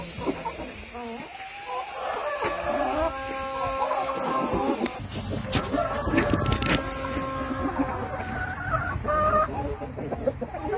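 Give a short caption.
Black mottled heavy Cochin chickens clucking and calling in short bursts.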